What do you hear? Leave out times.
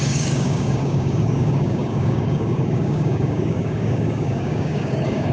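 Road noise inside a moving car at motorway speed.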